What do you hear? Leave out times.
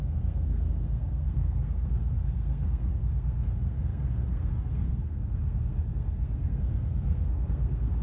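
Interior running noise of a Caltrain Gallery passenger car moving at speed: a steady, loud, deep rumble of the car rolling on the track.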